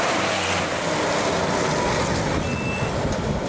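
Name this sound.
truck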